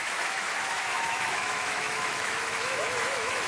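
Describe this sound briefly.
Concert audience applauding steadily, with scattered shouts and whistles through the clapping.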